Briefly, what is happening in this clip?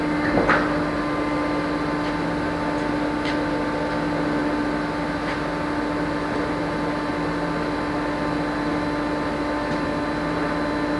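Scattered knocks and clunks of a heavy rubber conveyor belt and its steel frame being handled and set into place.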